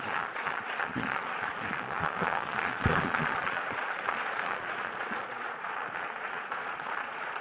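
Audience applauding steadily after a talk, with a single low thump a little over two and a half seconds in.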